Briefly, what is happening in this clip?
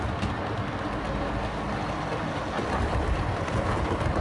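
7mm-scale model trains running on the layout: continuous rumble of the model stock's wheels on the rails as a loaded coal train and a rake of passenger coaches pass.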